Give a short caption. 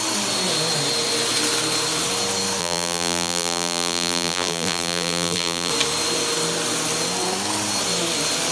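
Upright bagless vacuum cleaner running steadily while pushed back and forth over carpet. Its hum wavers up and down in pitch with each stroke, and there is a steady high whine.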